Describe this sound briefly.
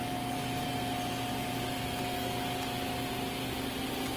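Okuma 2SP-150HM CNC turning center running with its spindle turning: a steady machine hum and whine.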